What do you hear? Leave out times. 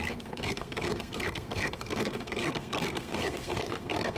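Worm-drive hose clamp being tightened on a toilet water valve's supply hose with a socket on a screwdriver-handled driver.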